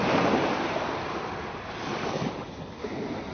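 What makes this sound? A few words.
ocean waves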